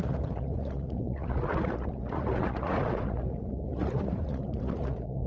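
Underwater ambience picked up by a camera's hydrophone: a steady low rush of water with several irregular hissy swishes, each about half a second to a second long.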